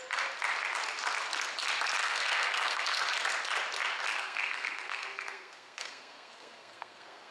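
Crowd applause that begins right away, swells through the middle and dies away about five and a half seconds in.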